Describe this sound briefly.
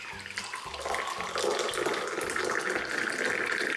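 Mint tea poured from height out of a metal Moroccan teapot into a small glass tea glass, the thin stream splashing into the liquid.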